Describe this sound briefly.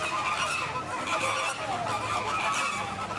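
A flock of flamingos calling all at once, many honking calls overlapping in a steady, unbroken din.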